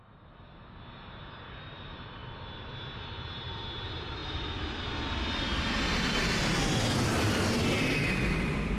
handys keep falling on my head
Cologne, Germany